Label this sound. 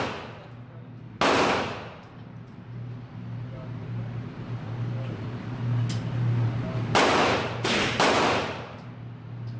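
gunshot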